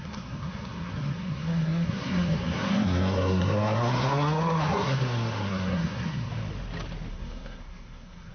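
Maruti Gypsy 4x4's engine revving hard as it drives close past on loose dirt, its spinning wheels throwing up soil. The revs rise and fall and the sound is loudest about two and a half to four and a half seconds in, then fades as the vehicle pulls away.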